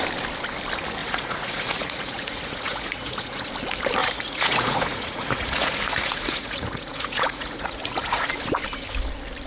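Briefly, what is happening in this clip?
Water sloshing and splashing unevenly, with sharper splashes now and then.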